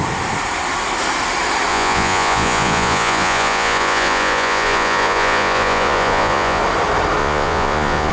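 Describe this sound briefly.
Chiltern Railways Class 165 diesel multiple unit approaching and running past close by.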